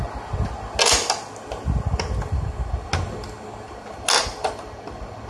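Hard plastic clicks and knocks from hands handling an NEC projector and its adjustable front tilt foot: two sharp clicks, about a second in and four seconds in, with low bumps and rubbing between, over a faint steady hum.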